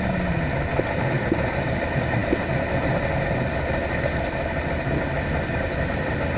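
Polaris SL 900 personal watercraft's two-stroke engine running at low no-wake speed, a faint steady hum. Two brief clicks come about a second apart early on.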